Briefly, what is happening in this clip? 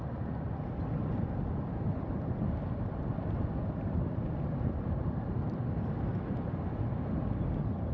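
Steady low rumble of a tugboat's diesel engines running.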